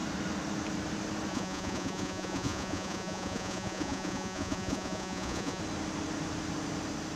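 Euskotren 900-series electric multiple unit rolling slowly into a platform: a steady electric hum with one held tone from the traction equipment, over the noise of the running gear, the tone fading out shortly before the end.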